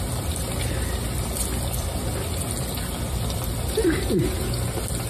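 Steady faint room hiss and low hum while a woman chews a bite of fried vegetable. About three and a half seconds in comes a brief falling "mm" of approval as she tastes it.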